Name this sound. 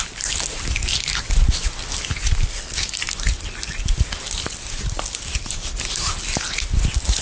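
lotion hand rubbing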